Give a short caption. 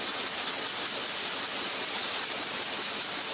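A replica Spirit of St. Louis's radial aircraft engine catching on the fifteenth pull of the propeller.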